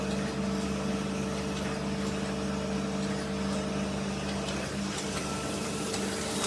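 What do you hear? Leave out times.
Wagner FSG 1224 ADIV surface grinder running: the grinding wheel spins over the work while coolant pours and splashes, giving a steady motor and pump hum under a constant wash of hiss.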